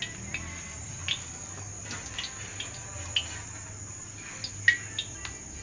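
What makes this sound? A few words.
frying oil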